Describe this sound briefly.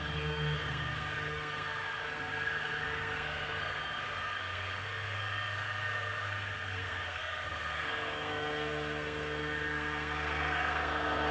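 Benchtop CNC milling machine running a program.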